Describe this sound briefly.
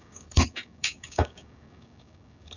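Diagonal cutters snipping through bamboo skewers.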